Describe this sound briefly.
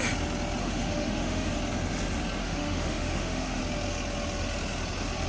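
Mahindra Novo 755 DI 4WD tractor's diesel engine running steadily under load while pulling a tine cultivator through the soil.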